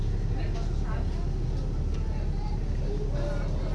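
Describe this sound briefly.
Alexander Dennis Enviro 500 double-decker bus heard from inside the saloon: a steady low engine drone and rumble, with passengers' voices talking in the background.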